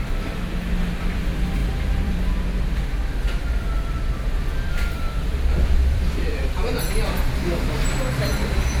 Zhongshan N. Rd., Taipei City - In the coffee shop
In the coffee shop, Sony PCM D50 + Soundman OKM II